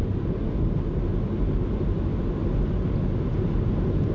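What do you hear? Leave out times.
Subaru Legacy (BH5) cruising at a steady speed, its engine and tyre-on-road noise heard from inside the cabin as an even, low rumble.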